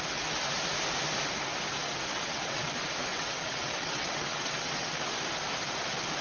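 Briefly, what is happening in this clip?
Stream cascading over a small waterfall into a pool.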